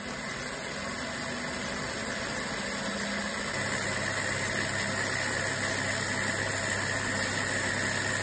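Multi-cylinder model Stirling engine running with its propeller spinning: a steady mechanical whir and hiss that grows gradually louder, with a low hum joining in about three and a half seconds in.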